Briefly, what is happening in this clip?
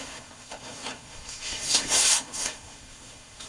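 Hands rubbing and scraping against parts around a sheet-metal bracket, in short irregular bouts.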